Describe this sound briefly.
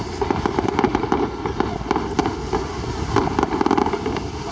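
Fireworks launched from the ground going off non-stop: a dense, continuous crackle of many rapid pops and bangs as columns of sparks shoot up and burst.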